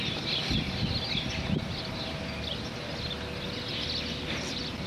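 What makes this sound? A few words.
outdoor ambience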